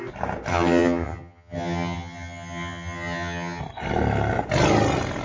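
Tiger roar: a short roar about half a second in, then after a brief break a longer roar lasting several seconds.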